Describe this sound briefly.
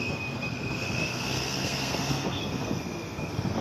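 Motorcycle engine running steadily while riding, mixed with wind noise on the microphone and a steady high-pitched whine.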